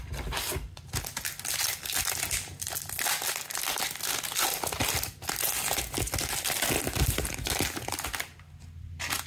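Foil wrapper of a 2024 Donruss Elite football card pack being torn open and crinkled by hand: irregular crackling and tearing that stops about a second before the end.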